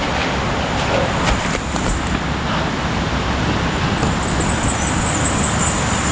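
Steady rushing noise of wind on the microphone and tall grass brushing past while walking through dense vegetation, with a faint, steady high-pitched tone throughout.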